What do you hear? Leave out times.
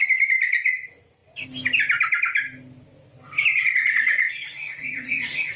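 Yellow-vented bulbul singing in full voice.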